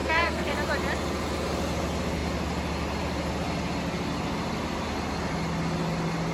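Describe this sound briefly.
Tri-Rail diesel-electric locomotive idling at the platform, a steady low engine hum whose pitch shifts slightly now and then.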